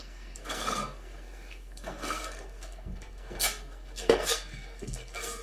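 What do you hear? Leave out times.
Drink sucked through a straw from a nearly empty paper cup.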